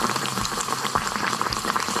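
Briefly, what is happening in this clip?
A heated metal ball sizzling in a glass of toothpaste, boiling it with a dense, rapid crackle.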